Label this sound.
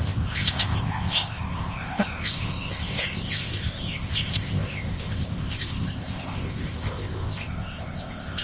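rooster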